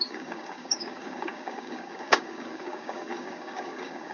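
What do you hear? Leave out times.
Hand-cranked plastic yarn ball winder turning steadily as spun wool winds onto it, a continuous whirr with a few short, high squeaks.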